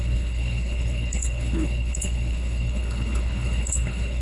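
A few faint computer mouse clicks, spaced irregularly, over a steady low electrical hum.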